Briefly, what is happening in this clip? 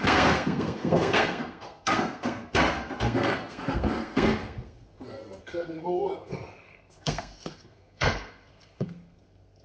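Kitchen handling noises.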